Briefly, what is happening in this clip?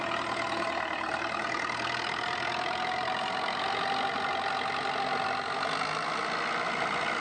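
Massey Ferguson 185 tractor's four-cylinder diesel engine running steadily under load as it pulls a rotary tiller through dry soil.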